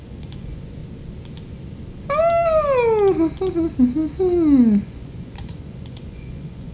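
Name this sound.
vocal call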